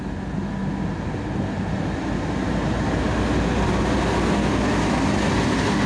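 M62 diesel locomotive's two-stroke V12 engine running with a steady low drone as it hauls a train of tank wagons past, growing louder as the locomotive draws level.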